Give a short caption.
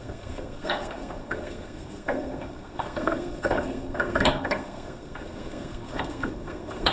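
Irregular clicks and light metallic knocks of small metal parts and hand tools being handled.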